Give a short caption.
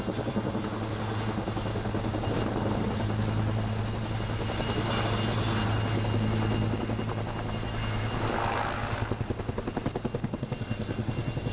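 Firefighting helicopter with a water bucket slung beneath it, flying low overhead with a rapid, steady beat of its rotor blades.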